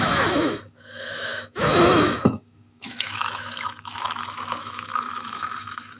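Hot milk poured into a ceramic mug in two short pours, then fainter dripping.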